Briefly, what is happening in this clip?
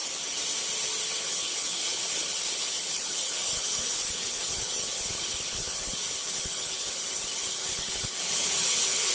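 Band sawmill blade cutting through teak, a steady high-pitched hiss of the running band in the wood.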